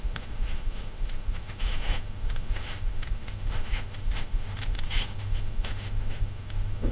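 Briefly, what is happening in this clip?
Small paper snips fussy-cutting around a stamped image in white cardstock: a run of short, irregular snips of the blades through the card.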